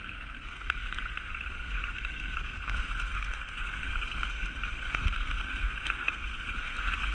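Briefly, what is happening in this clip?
Mountain bike descending a rough, rocky trail: steady wind rumble on the action camera's microphone with the bike rattling and its tyres running over rough ground.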